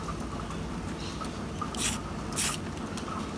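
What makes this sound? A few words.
spray can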